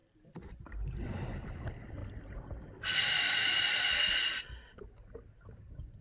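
A scuba diver breathing through the regulator of a full face mask. A rush of noisy exhaled bubbles comes about half a second in, then a loud hissing inhalation of about a second and a half, starting about two and a half seconds in.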